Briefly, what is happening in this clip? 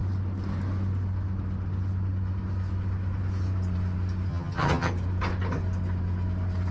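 An engine running at a steady speed, with scattered knocks and clatters over it.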